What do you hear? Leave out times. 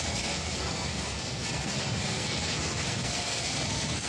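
Inside a moving 71-605A (KTM-5) tram car: the steady running noise of wheels on rails and running gear, with irregular clacks and rattles running through it.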